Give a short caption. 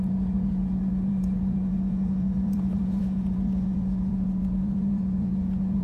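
A steady low hum, one unchanging tone with a rumble beneath it, with a few faint computer mouse clicks.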